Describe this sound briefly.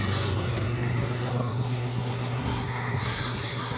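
Two GE ES44AC diesel locomotives, the rear distributed-power units of an empty coal train, passing and moving away. Their GEVO-12 engines give a steady low drone over train running noise that slowly fades.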